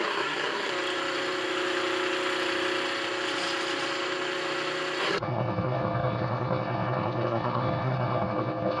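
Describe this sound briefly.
Vertical milling machine running.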